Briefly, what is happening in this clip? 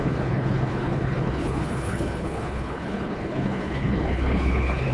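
Delhi Metro train standing at the platform with a steady low hum.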